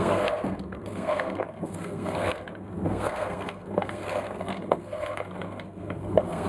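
Wooden spoon stirring honey-coated fried struffoli in a nonstick frying pan: rhythmic sticky scraping and shuffling strokes about once a second, with small clicks of the balls and spoon against the pan. A faint steady low hum lies underneath.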